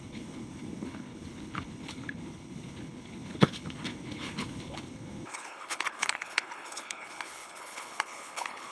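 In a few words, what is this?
power saw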